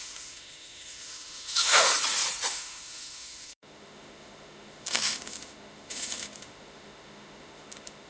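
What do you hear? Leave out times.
A knife slicing through glitter-coated crafts, and hands pressing into glitter.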